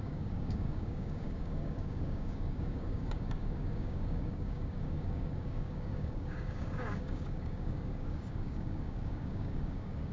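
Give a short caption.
Steady cabin noise inside a Boeing 787-8 airliner in flight: a low rushing of airflow and engine.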